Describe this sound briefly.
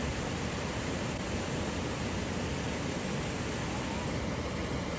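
Steady rushing of fast-flowing water close to the microphone, an even, unbroken roar like a waterfall or rapids.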